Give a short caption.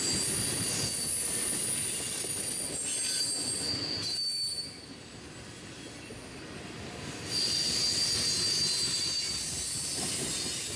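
Freight train of loaded oil tank cars rolling past: a steady rumble and rattle of steel wheels on rail, with high-pitched wheel squeal coming and going.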